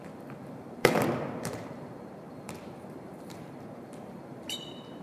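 A single loud smack of a volleyball hitting the hardwood floor about half a second in, ringing out in the echo of a large gym. This is followed by a few light taps, and just before the end a short, high sneaker squeak.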